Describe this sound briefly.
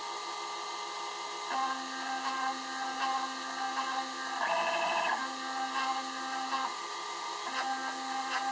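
Stepper motors of a mini CNC laser cutter whining through short moves as the head traces small stencil openings.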